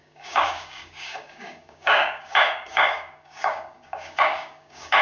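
Kitchen knife chopping a raw carrot into chunks on a wooden cutting board: a dozen or so sharp knocks of the blade through the carrot onto the board, at an uneven pace of about two a second.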